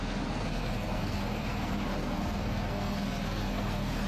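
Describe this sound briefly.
Steady noise of a UH-1Y Venom helicopter's rotors and twin turboshaft engines, mixed with wind rush.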